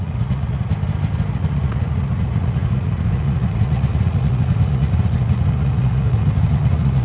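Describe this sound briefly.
Snowmobile engines running.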